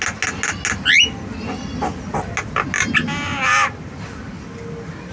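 Javan myna calling: a quick run of sharp chattering notes, a short rising whistle, more sharp notes, then a longer harsh call about three and a half seconds in.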